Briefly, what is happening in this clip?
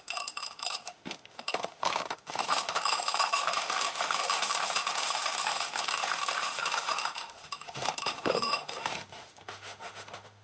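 Sharpie markers clinking and rattling inside a drinking glass, making the glass ring.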